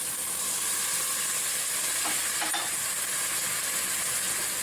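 Shallots, carrot and garlic sizzling in hot oil in a stainless steel pot: a steady frying hiss.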